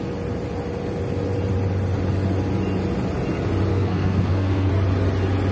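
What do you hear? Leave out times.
Rice combine harvester running as it cuts and threshes standing rice: a steady engine hum that swells and fades repeatedly, over a constant hiss of the machinery.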